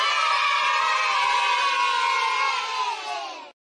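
A group of children cheering and shouting together in one long held cheer, starting suddenly and cutting off abruptly just before the end.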